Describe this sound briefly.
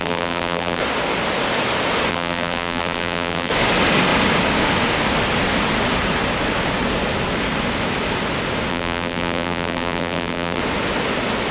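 Ocean surf breaking on a rocky shore.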